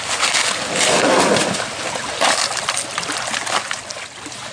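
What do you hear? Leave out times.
Shallow lake water splashing around people moving at the edge of wooden boats, with scattered knocks and clatter of gear against the hulls.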